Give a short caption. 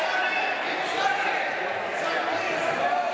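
Crowd at a wrestling tournament in a large echoing gym: many overlapping voices talking and shouting.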